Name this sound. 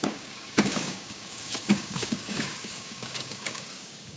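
cardboard box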